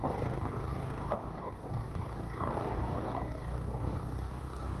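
Road traffic: a motor vehicle engine runs with a steady low hum, and short swells of noise rise over it several times.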